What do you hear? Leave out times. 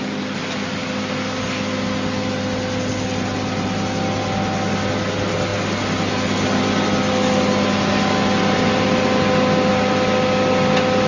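Diesel engines of road-paving machinery running steadily: a Vögele asphalt paver and tipper trucks idling.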